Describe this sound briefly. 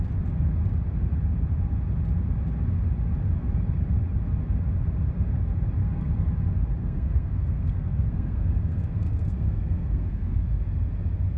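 Airbus A380 landing rollout heard from inside the cabin: a heavy, steady rumble from the wheels on the runway and the engines.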